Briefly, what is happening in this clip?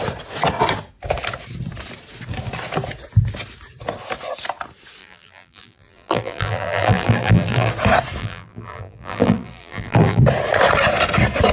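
Cardboard box being opened and its contents handled: irregular rustling and scraping of cardboard in bursts, with sharp knocks and clicks as parts are moved.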